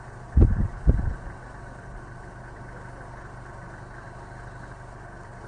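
Vehicle engine idling steadily, with two short, loud, low thuds about half a second apart about half a second in.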